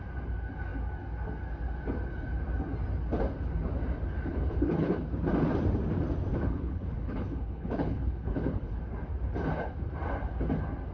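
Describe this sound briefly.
E217 series electric train running, heard from inside the driver's cab: a steady low rumble with repeated irregular clacks of the wheels over track joints and points.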